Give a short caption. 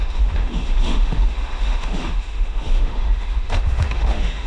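Kayak paddle strokes splashing in fast-flowing muddy floodwater, with the water rushing and gurgling around the boat. The splashes come irregularly.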